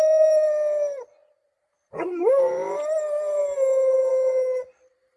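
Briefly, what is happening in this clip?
A dog howling.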